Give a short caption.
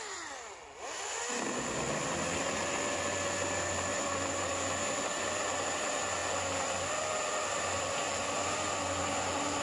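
EGO 14-inch cordless electric chainsaw cutting through wooden blocks, its motor giving a steady whine.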